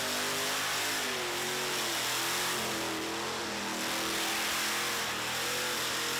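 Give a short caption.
Supercharged 700-plus cubic inch Chev big-block V8 in an old Ford F100 doing a burnout, the engine revving up and down without let-up with the rear tyres spinning.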